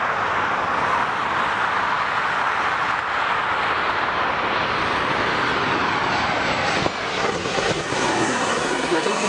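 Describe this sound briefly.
Boeing 737-800's CFM56-7B turbofan engines at approach power: a loud, steady rush as the jet comes in.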